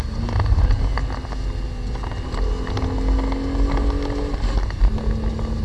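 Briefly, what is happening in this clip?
Renault Clio V6's mid-mounted 3.0-litre V6 heard from inside the cabin under way at speed. The engine note climbs with the revs and drops back several times, over a heavy low rumble of road and tyre noise.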